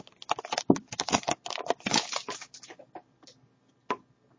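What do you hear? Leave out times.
A sealed Panini Contenders trading-card pack being torn open and its wrapper crinkled.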